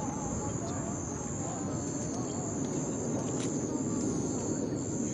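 Night insects trilling steadily at a high pitch, over a low murmur of distant voices and crowd noise.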